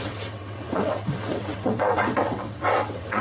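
Quilted fabric carry case being handled and turned, a few short soft rustles and brushes of cloth, over a faint steady hum.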